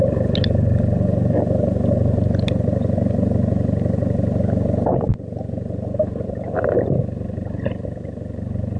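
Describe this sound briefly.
Irregular splashing and knocking at the sea surface.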